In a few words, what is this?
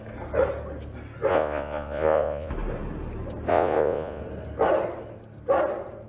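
dog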